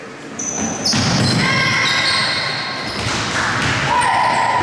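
Basketball game on a hardwood gym floor: the ball dribbling, with voices calling out and high squeaks. Everything gets much louder about a second in, once play starts up again.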